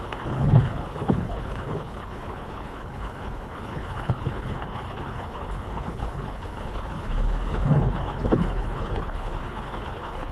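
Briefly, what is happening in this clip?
Rain and road noise heard from inside a moving car, with the windscreen wipers on an intermittent setting.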